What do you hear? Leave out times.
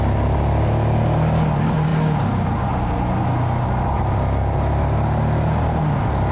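Royal Enfield Himalayan's single-cylinder motorcycle engine running steadily at low revs while riding, with wind rushing over the camera microphone.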